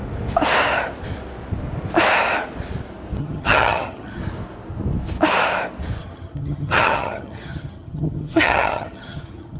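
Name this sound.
breathing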